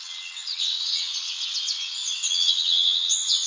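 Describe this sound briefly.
Several songbirds singing.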